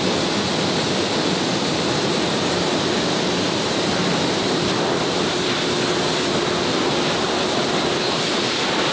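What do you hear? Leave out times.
Steady rushing air noise of factory ventilation and machinery.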